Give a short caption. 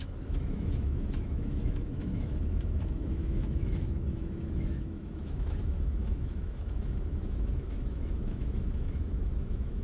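Fiat Ducato camper van engine and road noise, heard from inside the cab.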